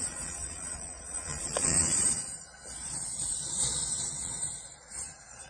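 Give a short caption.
Brazing torch flame hissing steadily while a copper refrigerant line is brazed at a filter drier, with a few sharp clicks and two brief faint squeaks.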